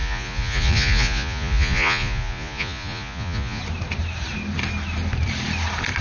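Dry grass and stalks rustling and crackling as animals move through them, over a steady low rumble. A quick cluster of sharp clicks comes about five and a half seconds in.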